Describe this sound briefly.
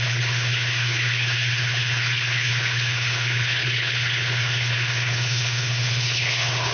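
1986 Kenmore 60 Series direct-drive washer running in spin, with a steady electric motor hum.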